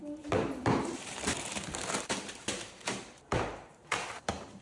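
Grocery packages (cardboard boxes, juice packs, plastic tubs) being set down one after another on a stone countertop: a quick, irregular run of knocks and taps, about two or three a second.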